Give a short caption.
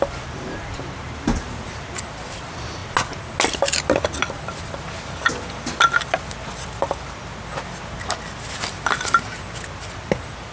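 A fixed-blade knife splitting strips of sawn softwood into kindling on a wooden block: sharp wooden knocks and cracks in irregular clusters, with short pauses between.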